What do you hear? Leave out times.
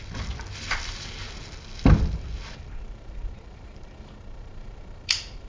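Metal bike-rack bars and fittings knocking and clanking on a pickup tailgate as they are handled and unwrapped, about a dozen sharp knocks spread through, with rustling of the plastic packing wrap.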